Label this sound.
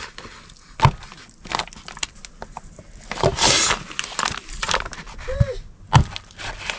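knife chopping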